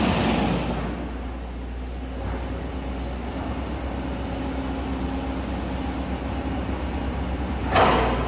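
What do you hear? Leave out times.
Komatsu PC200 hydraulic excavator's diesel engine running steadily as its bucket pushes against a rusted steel hopper.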